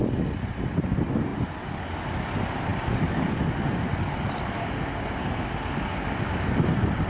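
Steady road traffic noise: cars and trucks running and passing on the road.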